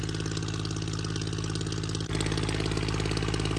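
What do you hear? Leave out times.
Water taxi's engine running steadily while the boat is underway.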